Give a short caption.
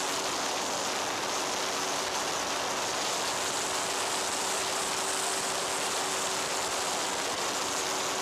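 In-flight onboard audio of an FX-79 flying-wing model plane: the steady drone of its motor and pusher propeller, with a faint constant hum under loud, even rushing air noise on the microphone.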